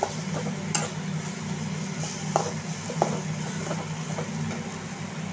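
Prawns sizzling as they fry in a metal wok, with a flat wooden spatula scraping and knocking against the pan as they are stirred, a few sharp clicks among the scraping. A steady low hum runs underneath.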